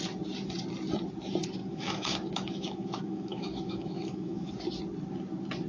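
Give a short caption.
Metal spoon scraping and scooping frozen cornstarch out of a cardboard box.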